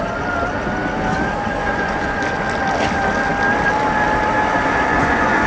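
Electric motor and gear train of an RC4WD Trail Finder 2 scale crawler whining steadily as it drives, the pitch stepping up slightly about one and a half seconds in and again near four seconds, over the faint crackle of its tyres on wet gravel.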